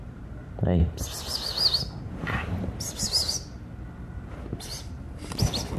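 High-pitched warbling chirps in several short bursts, the longest two near the start and the middle.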